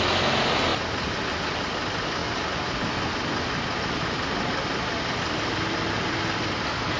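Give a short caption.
City street traffic.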